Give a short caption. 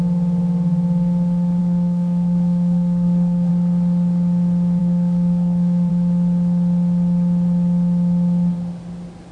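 Pipe organ holding sustained chords over a steady low note, the upper notes changing slowly.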